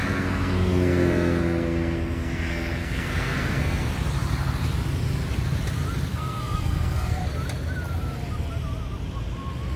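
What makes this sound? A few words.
vehicle engine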